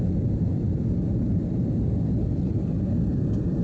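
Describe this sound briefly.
Steady roar of an Airbus A330-200 airliner in flight, engines and airflow heard from inside the cabin.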